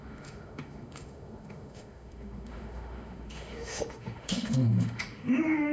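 Close-up eating of crab legs and prawns: quiet chewing with scattered small clicks, then a person's voice twice in the last two seconds.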